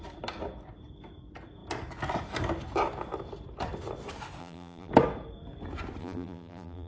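Hands handling the plastic housing of a garage door opener motor unit: irregular rubbing, light clicks and taps, with one sharper knock about four and a half seconds in.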